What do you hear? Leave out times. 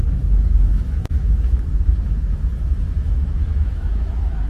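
Road traffic.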